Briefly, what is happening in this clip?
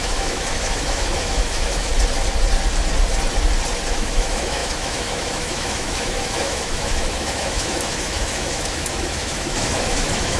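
Steady rain falling.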